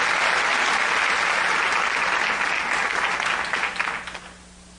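Applause, hands clapping steadily, that dies away about four and a half seconds in.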